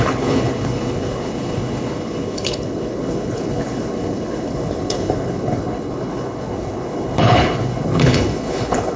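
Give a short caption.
Kitchen utensil and container knocking against a cooking pan while chicken curry sauce is poured and spooned over rice.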